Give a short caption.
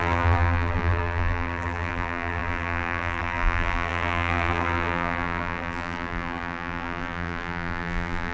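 Road traffic: cars passing one after another, each swelling and fading.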